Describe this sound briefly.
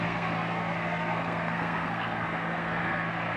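Steady engine drone with a low hum.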